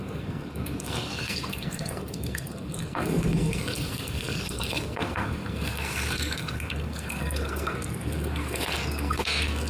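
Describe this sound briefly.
Water dripping and trickling into a plastic strainer basket as wet filter cotton is squeezed out and rinsed with water from a plastic bottle, with scattered small taps.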